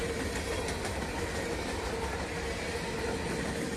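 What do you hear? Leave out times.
CSX freight train cars, covered hoppers and tank cars, rolling past close by: a loud, steady rumble of steel wheels on rail with clickety-clack over the joints. A steady high tone runs through it.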